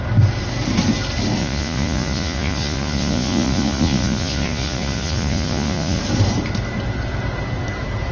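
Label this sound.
water tap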